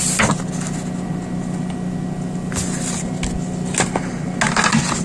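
Paper CD booklet being closed and handled, with a rustle and a sharp tap about half a second in. A few sharp plastic clicks of a CD jewel case being handled follow near the end, the loudest about five seconds in.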